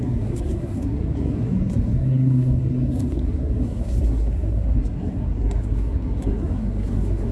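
Steady low rumble of a moving road vehicle's engine and tyres, with an engine hum swelling to its loudest a little past the middle.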